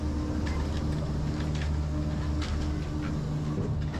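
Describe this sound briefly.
Steady low mechanical hum with scattered clicks.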